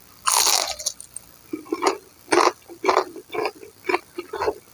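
A bite into crispy battered fried tempeh, with one loud crunch about half a second in, then close-up chewing of the fritter at about two chews a second.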